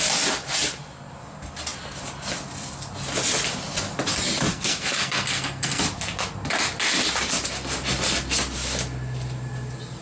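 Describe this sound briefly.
Knife slicing through packing tape, plastic wrap and cardboard on a shipping box: irregular scraping, crinkling and clicking in uneven bursts.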